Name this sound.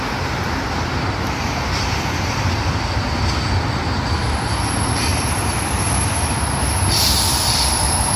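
tram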